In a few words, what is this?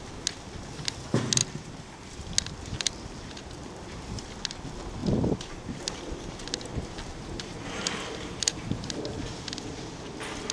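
footsteps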